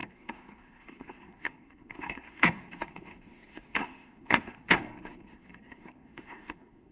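Thin cardboard product boxes being handled, shifted and knocked against each other and the table: a run of sharp taps and clicks with light rustling between them, the loudest knocks a little under two and a half seconds in and about four and a half seconds in.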